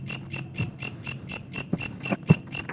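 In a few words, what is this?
cricket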